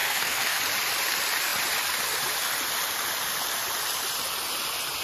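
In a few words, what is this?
waterfall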